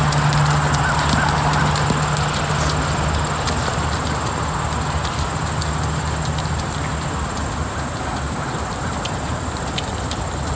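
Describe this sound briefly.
Horse cantering on sand arena footing, its hoofbeats faint and muffled, growing quieter as it moves away.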